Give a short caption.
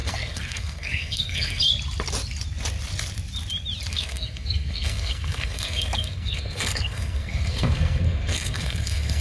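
Birds chirping over and over in short, quick calls, with scattered wet squelches and clicks from hands working through shallow mud and water.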